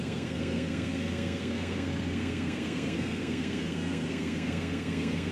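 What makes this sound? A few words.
machinery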